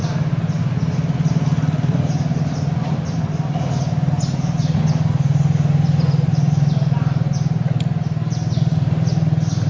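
Outdoor ambience: short, high chirps repeating a few times a second over a steady low hum.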